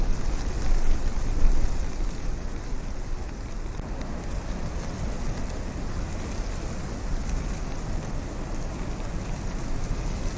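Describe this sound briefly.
Wind rushing over the microphone of a camera on a quadcopter in flight.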